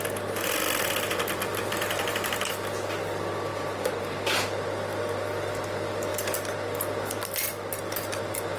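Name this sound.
sewing machine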